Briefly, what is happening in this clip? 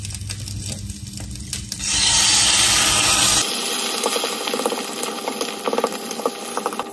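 Eggs frying in a nonstick pan.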